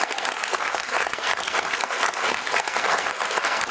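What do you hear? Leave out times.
A large audience applauding in a standing ovation.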